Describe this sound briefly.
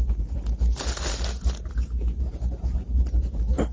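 Clear plastic sandwich wrapper crinkling and tearing as it is handled.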